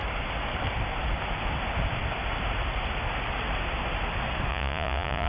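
Steady rushing of a shallow river running over a stony bed.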